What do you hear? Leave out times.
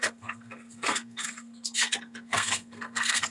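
Plastic and sheet-metal casing parts of an oil-fan heater clicking and knocking as the front panel and grille are handled and taken off, in irregular clusters. A steady low hum runs underneath.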